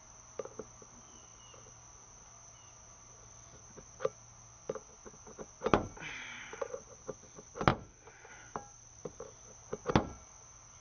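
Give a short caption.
A fixed-blade knife's tip stabbing and prying at a steel food can's lid, giving scattered metallic clicks and short scrapes.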